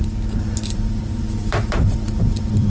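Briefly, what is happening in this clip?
A few faint, light clicks and taps of small metal parts from a taken-apart volume-control potentiometer being handled, over a low steady hum.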